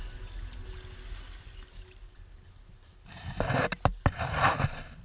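Steady low rumble of wind and sea around a small boat. From about three and a half seconds in comes a louder rushing stretch, broken by a few sharp knocks, lasting about two seconds.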